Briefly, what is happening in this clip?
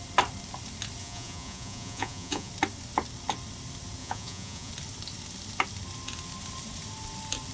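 Sliced onions sizzling in hot oil in a nonstick frying pan, with a wooden spatula tapping and scraping against the pan in a dozen or so sharp knocks as they are stirred.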